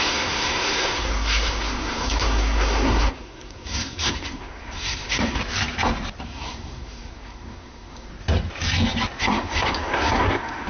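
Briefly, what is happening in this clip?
Kitchen prep: pots and utensils clinking and knocking.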